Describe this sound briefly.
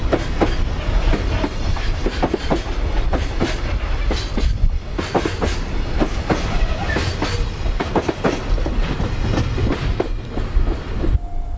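Long freight train passing at speed: a steady rumble with rapid clicking of the wagons' wheels over rail joints, and strong wind buffeting the microphone.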